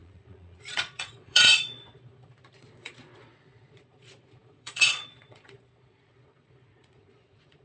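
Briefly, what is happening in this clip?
A steel knife clinking and scraping against a flat griddle pan while toasted sandwiches are cut on it: a few sharp metal clinks.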